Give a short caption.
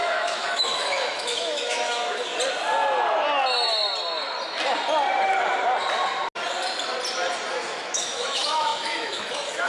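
A basketball being dribbled and bouncing on a hardwood gym floor during play, many sharp bounces in quick succession, with short high sneaker squeaks and indistinct shouting voices echoing in the large gym.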